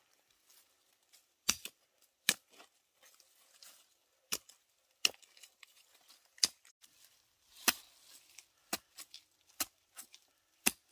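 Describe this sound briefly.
Irregular sharp chopping and snapping sounds from plant stems being cut by hand.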